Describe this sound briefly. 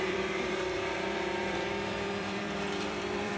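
Radio-controlled model floatplane in flight, its small engine and propeller giving a steady drone at a nearly constant pitch.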